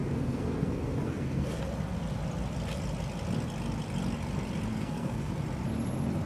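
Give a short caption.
Chevrolet Corvette C7 Stingray's 6.2-litre V8 running at low speed as the car pulls away.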